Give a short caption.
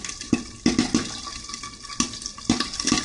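Popcorn kernels popping in hot oil in a lidded pan on the stove.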